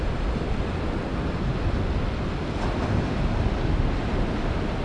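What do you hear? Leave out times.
Ocean surf washing onto a sandy beach.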